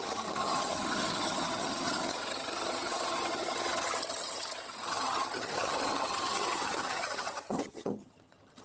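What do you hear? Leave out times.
Homemade chicken plucker, driven by a corded electric drill, running steadily as a scalded chicken is held in it to strip the feathers.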